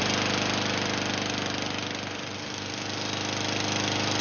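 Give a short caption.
Petrol lawnmower engine running steadily.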